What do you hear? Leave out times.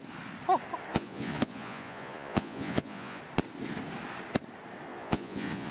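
A 36-shot, 45 mm consumer fireworks battery firing its finale.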